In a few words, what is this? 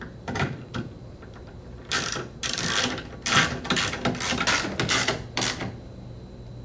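socket driver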